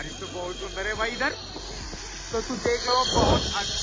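Wind rushing hard over the microphone while a man shouts and calls out excitedly in short bursts. The rush grows louder in the second half.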